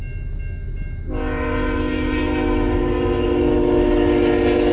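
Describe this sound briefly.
Diesel locomotive horn on an approaching Canadian National freight train, heard from inside a car at a grade crossing.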